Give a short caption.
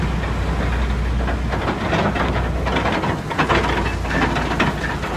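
Heavy-haul truck and multi-axle lowbed trailer loaded with a crawler excavator rolling over a gravel road: a steady low engine rumble.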